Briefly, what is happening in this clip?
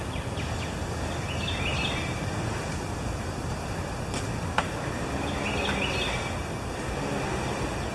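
Backyard outdoor ambience.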